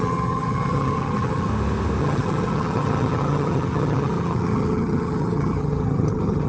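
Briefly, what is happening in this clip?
Can-Am Renegade 1000R quad's V-twin engine running under way, its pitch rising and falling with the throttle, over steady wind and road noise.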